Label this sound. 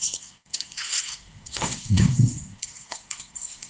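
prying tool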